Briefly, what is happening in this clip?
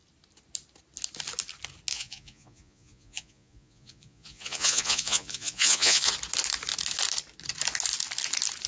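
Plastic wrapper of a dark chocolate bar crinkling as it is handled and turned over, in several bursts with quiet pauses between.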